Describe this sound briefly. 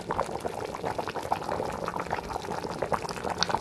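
Salt fish soup boiling hard in an aluminium pot: a steady bubbling made of many small pops and crackles.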